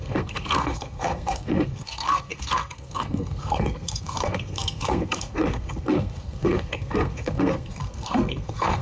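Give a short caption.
Close-miked biting and chewing of a dry, crumbly white block.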